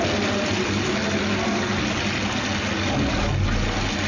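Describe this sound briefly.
Egg-coated jali kebabs frying in shallow hot oil in a frying pan: a steady sizzle, as beaten egg is drizzled over them to form a lacy net.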